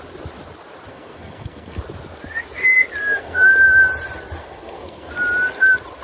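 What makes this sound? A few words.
whistling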